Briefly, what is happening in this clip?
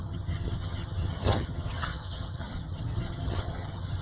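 A cat eating from a small metal bowl, with a few faint clicks from the bowl over a steady low hum.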